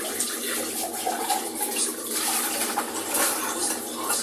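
Kitchen tap running into a sink while dishes are washed and rinsed by hand, with a few light knocks of crockery.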